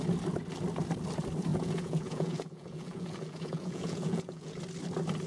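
Homemade drum chicken plucker running: its motor hums steadily while the chicken carcass tumbles and slaps against the rubber plucking fingers.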